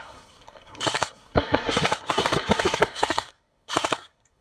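Airsoft rifle firing on full auto: a long rapid burst of shots, then two short bursts near the end. It opens with a brief sound sliding down in pitch.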